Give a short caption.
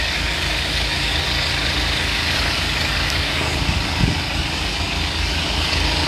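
Kia Bongo III light truck's diesel engine idling with a steady, evenly pulsing low rumble. A few short knocks are scattered through it.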